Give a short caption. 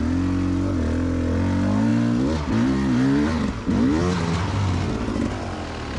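Beta 300 two-stroke enduro motorcycle being ridden hard, its engine revving up and falling back again and again as the throttle is worked.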